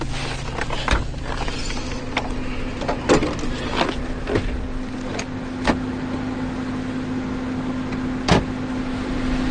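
Scattered knocks and clicks, the loudest near the end. A small electric motor starts humming steadily about three seconds in.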